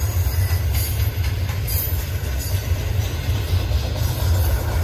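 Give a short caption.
Freight train rolling past: a steady low rumble of the cars on the rails, with brief high-pitched squeaks and clicks from the wheels scattered through it.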